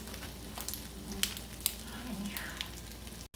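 Zucchini strips sizzling steadily as they fry in oil on a stovetop griddle, with a few light clicks. The sound drops out briefly near the end.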